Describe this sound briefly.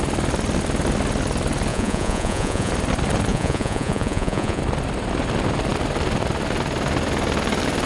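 Helicopter rotor and turbine noise heard from the open cabin door, mixed with rushing wind.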